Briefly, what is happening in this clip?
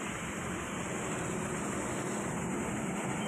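Traffic noise on a wet road.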